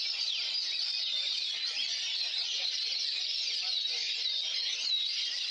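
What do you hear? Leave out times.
Oriental magpie-robin (kacer) singing a continuous, dense stream of rapid high whistles and chirps.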